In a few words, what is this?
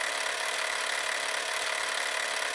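film projector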